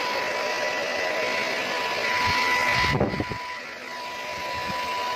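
Hand-held hair dryer blowing steadily, its motor giving a constant high whine over the rush of air, used with a round brush on long hair. About halfway through, a brief louder gust buffets the microphone, and then the sound drops a little quieter.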